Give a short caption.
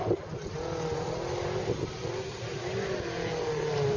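Off-road trial truck's engine running under load as the truck crawls over a steep mud bank, its pitch wavering up and down.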